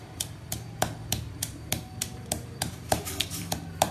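Stone pestle pounding red chilies and garlic in a heavy stone mortar, a steady rhythm of about three knocks a second, crushing them to a fine paste.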